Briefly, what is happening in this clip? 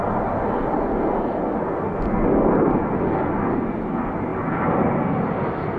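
Airliner engines running steadily as aircraft taxi, a continuous rushing noise with a low steady hum.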